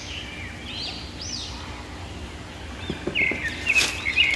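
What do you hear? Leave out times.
Small birds chirping in short clusters of quick high notes, over a faint steady hum.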